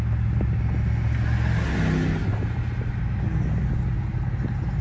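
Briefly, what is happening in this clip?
Car engine running at a steady speed while driving, heard from inside the cabin as a constant low drone.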